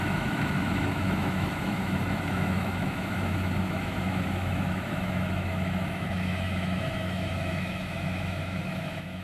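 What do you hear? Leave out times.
Kubota DC-70 Plus combine harvester's diesel engine and threshing machinery running steadily with a constant low hum.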